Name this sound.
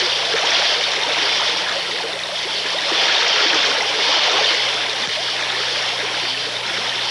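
stream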